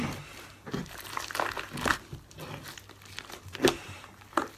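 A large lump of white slime being kneaded and squeezed by hand as Model Magic clay is worked in to make butter slime, giving irregular soft crackles and clicks.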